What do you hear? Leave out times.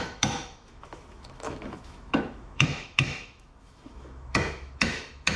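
Hammer blows on metal, tapping a suspension part into place.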